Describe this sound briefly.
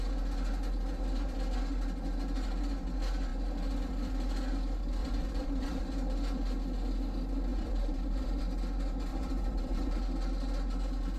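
Moving train running steadily along the track, with a constant engine drone and a low rumble.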